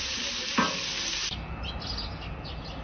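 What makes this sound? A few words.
grilling meat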